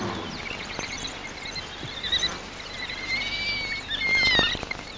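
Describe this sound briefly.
A pack of African wild dogs giving many short, high-pitched chirping calls that overlap one another: their excited greeting of pack members returning with food.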